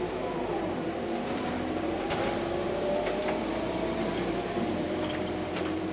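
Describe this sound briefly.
Scania K230UB city bus's diesel engine and automatic gearbox, heard from inside the saloon as the bus pulls away and accelerates.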